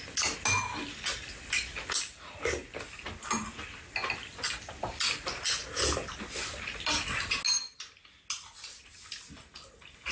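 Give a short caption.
Metal spoons and chopsticks clinking and scraping irregularly against ceramic bowls and a metal serving tray during a meal.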